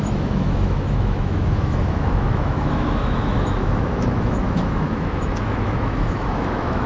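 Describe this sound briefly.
City street traffic: a steady rumble of cars and engines on the road alongside.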